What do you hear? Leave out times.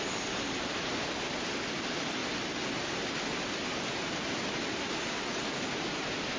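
La Fortuna waterfall's falling water, a steady rush with no break.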